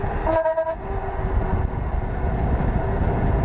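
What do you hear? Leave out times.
Wind buffeting the microphone and tyre roar as a cruiser bicycle coasts fast downhill on asphalt, with the tyres humming steadily in a tone that drifts slightly with speed.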